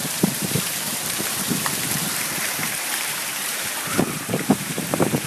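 Stone fountain's water jet splashing steadily into its basin, a constant hiss, with a few short, louder sounds in the second half.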